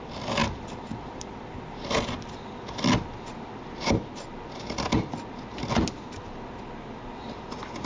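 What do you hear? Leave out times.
Kitchen knife shaving dried sassafras root into curls, each stroke a short, crisp cut.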